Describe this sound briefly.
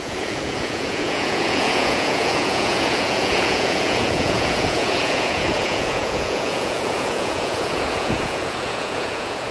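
Steady rushing of seawater churned along the hull of a moving cruise ship, with wind on the microphone.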